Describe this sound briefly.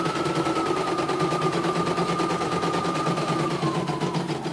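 CNY E900 computerized embroidery machine stitching a test design: a fast, even needle rhythm over a steady motor hum.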